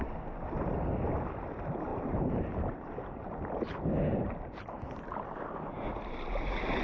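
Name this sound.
ocean water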